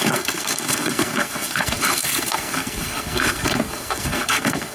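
Plastic windshield washer fluid reservoir being worked loose and lifted out of an engine bay: a run of irregular clicks, knocks and scrapes of hollow plastic against the car body and wiring.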